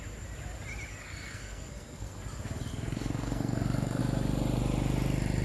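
An engine with a rapid, pulsing drone grows louder from about two and a half seconds in and stays loud to the end. A few faint bird chirps come earlier.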